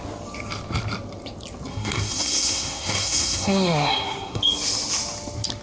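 Knife and fork clicking and scraping on a plate as chicken is cut, with breathy noise. About three and a half seconds in, a short voice sound falls in pitch.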